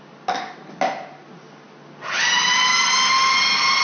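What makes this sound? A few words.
food processor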